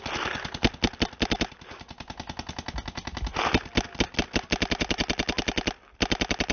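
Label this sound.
paintball marker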